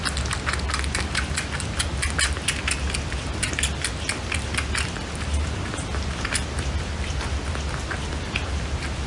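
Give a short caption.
A kitten sucking milk from a feeding syringe.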